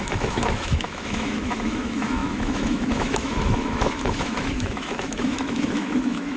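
Electric mountain bike ridden over a rocky, stony trail: frequent clicks and knocks of the tyres and frame over stones, with a steady hum underneath from the drive motor.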